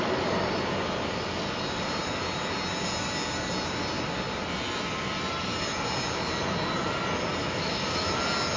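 Steady industrial din of a shipyard: a continuous wash of machinery noise, with a faint high whine that comes and goes in the second half.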